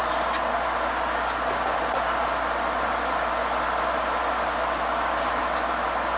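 Steady background hiss with a sharp click about two seconds in, then a run of faint, quick strokes of a plastic scraper card drawn across a metal nail-stamping plate to clear off the polish.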